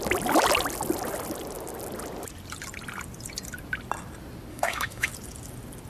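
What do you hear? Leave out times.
Water dripping into wet clay, a few separate drops.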